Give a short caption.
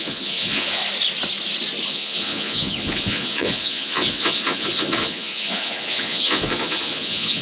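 Many small birds chirping constantly, with water splashing as a zander is brought to the side of the boat by hand.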